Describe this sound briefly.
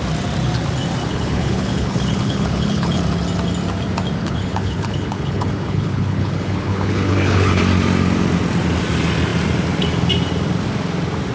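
Street traffic passing: the steady hum of motor vehicles, with scattered clicks.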